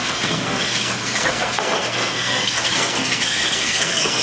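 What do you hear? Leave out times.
Two radio-controlled monster trucks racing across a concrete floor, their motors and gearboxes whining steadily with tyre noise.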